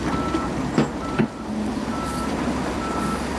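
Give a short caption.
Heavy diesel engines of a dump truck and wheel loader running, with scattered knocks and clatters of rock sliding off the tipped dump bed. A reversing alarm beeps steadily at one pitch over it.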